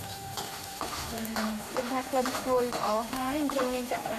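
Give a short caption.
Oil sizzling in a wok as chopped garlic and spring onion fry.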